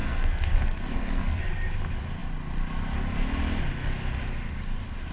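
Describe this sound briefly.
Honda CRF250X's single-cylinder four-stroke engine pulling the dirt bike along a rough track, its revs rising and falling with the throttle.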